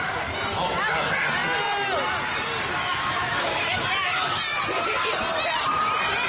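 Gymnasium crowd cheering and shouting, many high-pitched voices yelling over one another, with long drawn-out yells near the end.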